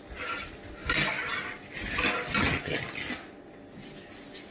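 Crab leg shell being cracked and pulled apart by hand: one sharp crack about a second in, then a few shorter crackling snaps.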